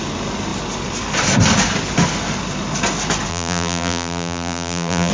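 A dull thump about one and a half seconds in, then a few lighter knocks and rustles, as a whippet puppy is handled and turned around on a rug.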